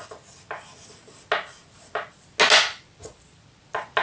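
Oil pastel rubbed on paper in short circular blending strokes: a run of brief scratchy strokes, with one louder, longer swipe a little past the middle.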